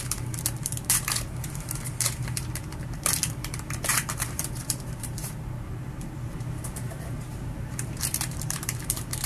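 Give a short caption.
Topps Finest baseball card pack wrappers crinkling as gloved hands tear them open and handle the cards, with irregular crackles throughout. A steady low hum runs underneath.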